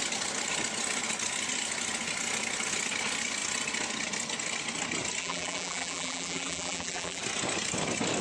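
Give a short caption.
Steady engine noise, heard as an even rushing sound that holds level.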